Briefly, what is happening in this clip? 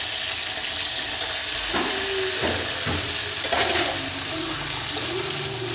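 Bamboo shoots sizzling steadily in hot oil in a pan as they are stir-fried with wooden chopsticks, with a few sharp clicks of the chopsticks against the pan.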